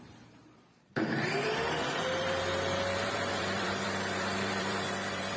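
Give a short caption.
A few light knocks as an aluminium angle fence is set on the saw table.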